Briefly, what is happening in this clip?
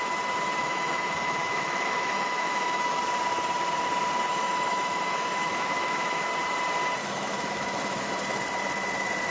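UH-60 Black Hawk helicopter in flight, heard from on board: a steady, loud rush of turbine and rotor noise with a constant high whine.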